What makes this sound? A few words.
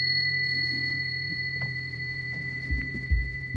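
bell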